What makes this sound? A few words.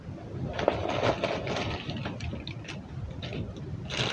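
handbag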